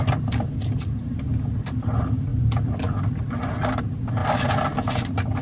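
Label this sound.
paint spreader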